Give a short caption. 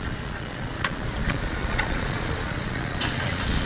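Petrol running from a pump nozzle into a motorcycle's fuel tank, over a steady low rumble.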